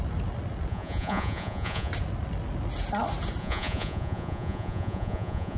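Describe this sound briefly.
LEGO Spike Prime motor swinging the robot's plastic beam arm.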